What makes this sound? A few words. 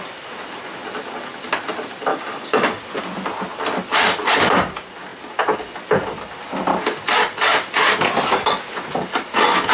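wooden counter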